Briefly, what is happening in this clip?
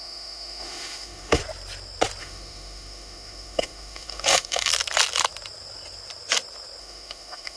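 Steady high-pitched insect drone of the forest.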